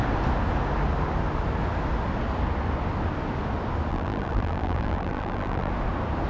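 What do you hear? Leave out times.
Steady traffic noise of a busy city road.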